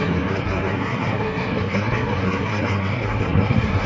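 A steady low mechanical hum with a hiss over it, even throughout.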